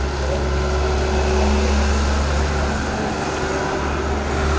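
Steady low rumble with an even hiss over it, and no distinct events: continuous outdoor background noise.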